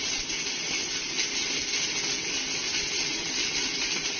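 Steady crackling hiss of a stick-welding arc from a Sanrex 400 MMA DC inverter welder, burning a No. 10 electrode into thick steel plate at high current with the rod pressed down into the work.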